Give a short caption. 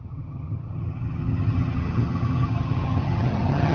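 A motor vehicle passing by.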